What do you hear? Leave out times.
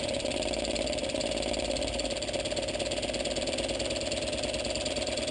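LEGO pneumatic single-cylinder engine running on compressed air from a blow gun.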